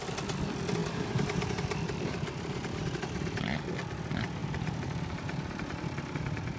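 A crowd of dirt bike and ATV engines idling and revving together in a continuous rumble, with a brief louder burst about three and a half seconds in.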